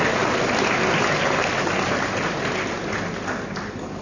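An audience applauding, a dense steady patter of many hands clapping that dies away near the end.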